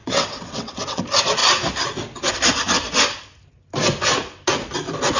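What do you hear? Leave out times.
A small metal hand scraper dragged back and forth over painted, water-damaged drywall: a rasping scrape in repeated strokes with several short pauses. It is a test by ear, where the scrape sounds hollow over areas in which paint and drywall paper have lifted.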